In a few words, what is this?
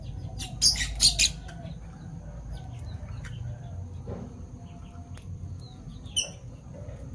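lovebird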